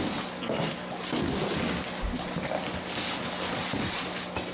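A cardboard shipping box being opened by hand: its flaps scrape and rustle, with a few hollow knocks of cardboard.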